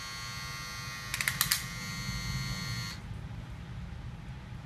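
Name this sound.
hair clipper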